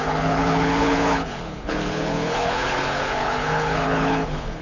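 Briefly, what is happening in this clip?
Straight-piped small-block V8 of a 1970 Chevrolet Camaro Trans Am race car under hard acceleration. The engine note climbs and drops back several times as it shifts through the gears.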